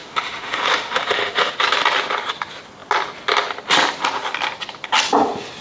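Crinkling and rustling handling sounds, then a couple of sharp scrapes near the end as a match is struck on its box and flares alight.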